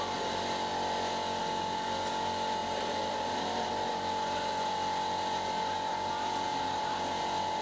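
CO2 laser cutting machine running as it cuts: a steady high whine over a constant hiss.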